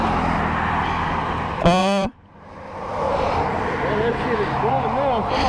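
Highway traffic passing close by: a steady rush of tyre and engine noise that swells, breaks off suddenly about one and a half seconds in, then builds again. A short voice sound comes just before the break.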